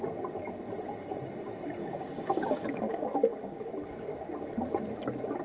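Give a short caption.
Scuba diver breathing underwater through a regulator, heard on an underwater microphone: a steady watery hiss with louder rushes of exhaled bubbles several times.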